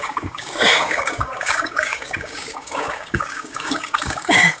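Wet sago pith being kneaded with water in a sago-frond trough: irregular splashing, squelching and dripping with scattered small knocks, louder splashes about a second in and near the end.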